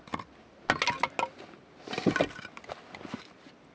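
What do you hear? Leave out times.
Pieces of split firewood knocking and clattering against each other as they are handled and dropped.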